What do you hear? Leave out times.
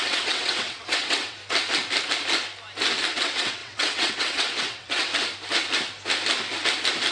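Snare drums of a cadet drum corps beating a steady marching rhythm of quick, sharp strikes.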